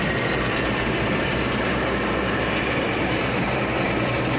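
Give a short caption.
Baroness LM320AF ride-on four-wheel mower running steadily, its engine humming as the cutting deck mows through tall grass.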